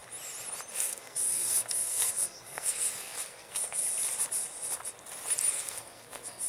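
Footsteps on an outdoor path, with high-pitched chirping and twittering of small birds in the surrounding trees.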